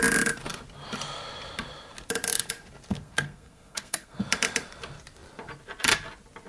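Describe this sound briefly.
Nylon zip ties being threaded around a plastic pump tank and pulled through, with irregular sharp clicks and rattles of the plastic parts being handled, some clicks coming in quick runs.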